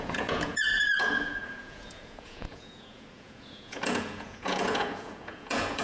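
Metal door latch and bolt being worked by hand: clinks and scrapes, with a short squeak about a second in.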